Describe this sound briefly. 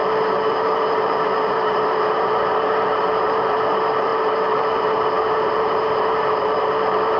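Metalworking machine tool running steadily: a constant motor and gear whine with one strong steady tone and fainter higher ones, unchanged throughout.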